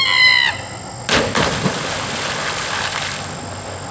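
Two swimmers jumping off a wooden diving tower into a lake: a short yell as they leap, then two splashes a third of a second apart just over a second in, and the water spray settling for about two seconds.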